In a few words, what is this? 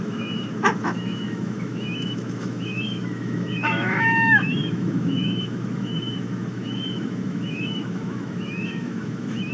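osprey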